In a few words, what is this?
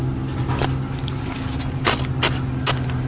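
digging tool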